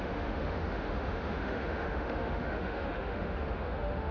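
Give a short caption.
A B-1B Lancer bomber's four afterburning turbofan engines at takeoff power, with the afterburners lit for the takeoff run: a loud, steady noise with a deep low rumble.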